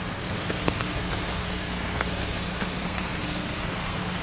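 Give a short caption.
Steady hiss and low hum of an old film soundtrack.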